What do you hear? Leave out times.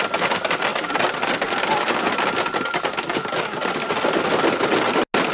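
Dense rustling and crackling of leafy plant stems and branches being thrashed, with a thin steady high tone behind.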